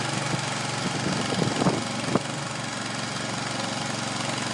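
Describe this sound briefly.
Kohler 25 hp gas engine running steadily, driving a small 25-cubic-foot feed mixer that tumbles chopped hay, with a few sharp knocks from the mixer.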